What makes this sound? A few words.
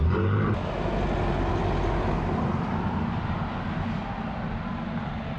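car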